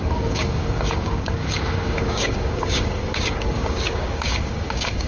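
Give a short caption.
A Ray Mears-design bushcraft knife with an O1 tool-steel blade shaving down a wooden stick.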